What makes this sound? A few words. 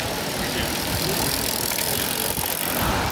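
wind noise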